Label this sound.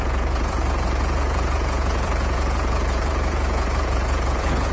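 tractor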